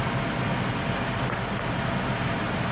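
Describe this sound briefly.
Pork intestines braising in sauce in a frying pan, stirred with a plastic spatula, under a steady rushing noise.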